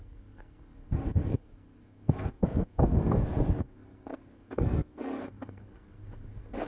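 Wind buffeting the microphone in several loud, irregular gusts. Between them there is a faint low hum from the approaching diesel passenger train.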